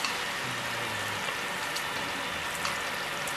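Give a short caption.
Diced bacon sizzling as it renders in its own fat in a stainless steel pot, stirred with a wooden spoon.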